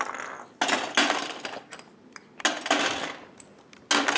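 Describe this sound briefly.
Plastic K'NEX building pieces clattering as they are dropped by the handful into a plastic tub, in quick repeated bursts.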